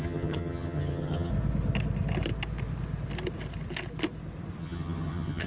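Die-cast toy cars clicking and clinking against the plastic shelves of a toy truck's carrying case as they are set into their slots, a handful of sharp clicks over a low steady rumble.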